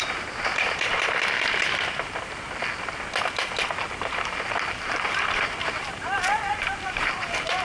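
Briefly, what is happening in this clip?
Paintball markers firing in quick strings of sharp pops, some close and some farther off.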